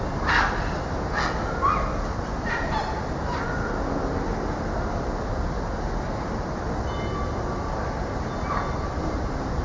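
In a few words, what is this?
monkey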